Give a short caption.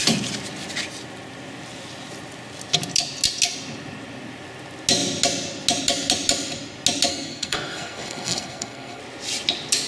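Ratcheting torque wrench and spanner tightening a brake caliper bolt: short runs of sharp metallic clicks and clinks, a few at a time, with quiet pauses between the runs.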